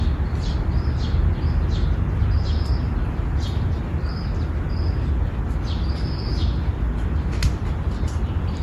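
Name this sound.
bird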